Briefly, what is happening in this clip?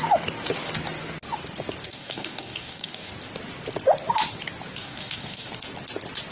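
A domestic cat eating soft food from a plate: a steady run of wet chewing and licking clicks, broken by short squeaky murmurs from the cat as it eats.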